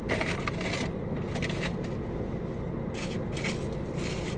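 Food packaging crinkling and rustling as it is handled, in about five short bursts, over a steady low hum.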